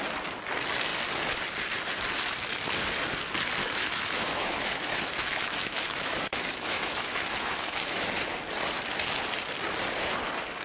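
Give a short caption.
Wind buffeting the camera microphone, a loud steady rushing with a couple of brief lulls.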